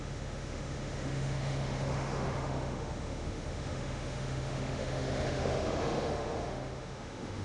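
Cars passing on a snow-covered street: the rush of tyres swells as one car goes by about two seconds in and a larger vehicle goes by about six seconds in, over a steady low engine hum.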